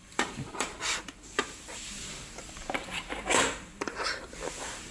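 A string of light clicks and knocks as a Xiaomi Wowstick electric screwdriver and its ribbed plastic case are handled and set down on a cutting mat. One sharper knock stands out nearly three and a half seconds in.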